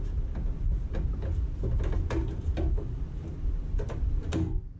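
A headlight trim ring being pressed and worked into a Jeep Wrangler TJ grille by hand: a string of clicks and knocks, about ten of them, over a low steady rumble.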